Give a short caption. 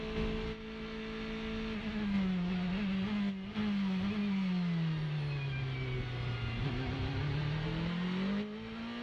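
Onboard engine of a Ligier LMP2 prototype race car.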